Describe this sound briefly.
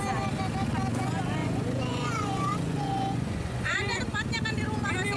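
Indistinct chatter of several people, with a steady low rumble of street traffic underneath.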